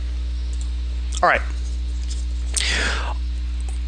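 A man's voice says one short word about one and a half seconds in, then gives a brief audible breath near three seconds, over a steady low electrical hum in a small room.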